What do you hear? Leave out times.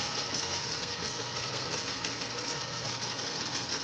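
Motor-driven clay mixer running steadily while it works wet clay, with a few short knocks.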